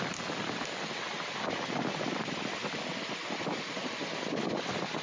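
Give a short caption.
Small wooden blocks being set down by hand and knocked against one another, giving irregular light clicks and taps over a steady background hiss.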